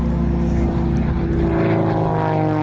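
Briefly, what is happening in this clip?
Single-engine propeller aerobatic plane flying past.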